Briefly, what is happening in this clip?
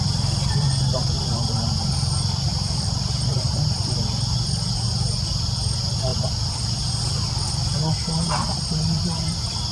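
Steady chorus of insects: a shrill buzz held in several high bands, the highest of them pulsing, over a low rumble.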